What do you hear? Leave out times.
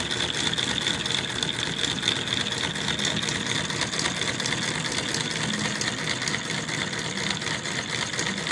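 Flame-heated model Stirling engine running steadily: a fast, even mechanical clatter from its linkages and spinning flywheel, with a steady high whirr. The engine runs again, its fault repaired.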